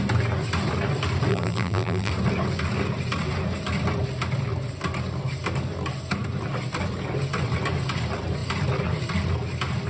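A long metal rod stirring thick cream in a large stainless steel pot, with frequent clicks and scrapes against the steel, over a steady low machine hum.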